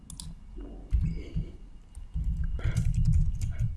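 Computer keyboard keys clicking in scattered keystrokes as a word is typed, over a low rumble.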